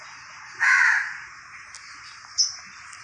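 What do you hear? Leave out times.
Birds calling.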